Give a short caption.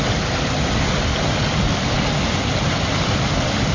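Steady vehicle rumble with road and engine noise, even and unbroken, heaviest in the low range.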